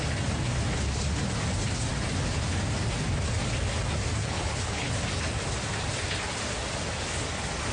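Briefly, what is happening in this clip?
Steady rain drumming on a tin roof, with many small drop ticks through an even hiss.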